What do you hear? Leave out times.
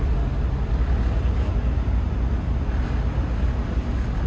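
Passenger ferry under way: a steady low engine rumble with a constant rushing noise over it.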